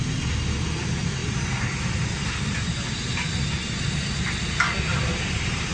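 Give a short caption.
Steady low roar of the open fire burning under a frying wok.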